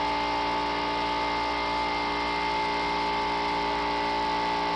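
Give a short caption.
Air compressor running loudly and steadily, a constant high whine over its hum, with no change.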